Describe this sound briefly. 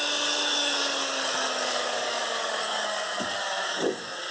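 Electric sheet-metal shear running steadily and smoothly at full speed.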